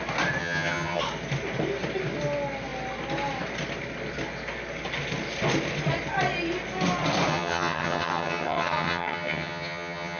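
Puppies play-fighting in a wire crate: thin high whines and yips that glide up and down, with scrabbling and rattling against the crate, busiest from about five and a half to eight and a half seconds in.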